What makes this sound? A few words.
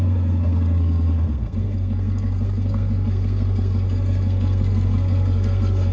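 boat engine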